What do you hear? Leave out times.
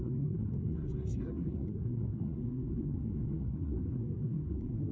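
Steady, loud rumble of a Southwest Boeing 737's jet engines and rushing air heard inside the passenger cabin as the plane climbs out after takeoff.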